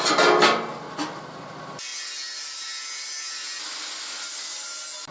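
Steady high hiss of steel being cut, as the wheel arches are cut out of the steel gas-bottle body. It starts about two seconds in and stops abruptly near the end, after some handling noise.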